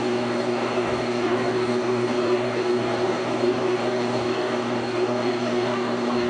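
PM1236T metal lathe running steadily, its motor and gear train giving a whirring hum while it turns a titanium ring on a mandrel for an outside chamfer cut. The lowest part of the hum drops away near the end.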